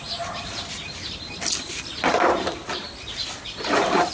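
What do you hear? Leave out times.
Birds calling now and then in short calls.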